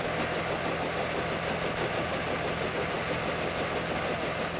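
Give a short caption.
Small helicopter's engine and rotor running steadily, with a regular pulsing beat.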